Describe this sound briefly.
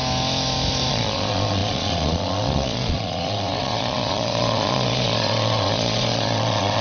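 Two-stroke chainsaw cutting into a tree trunk.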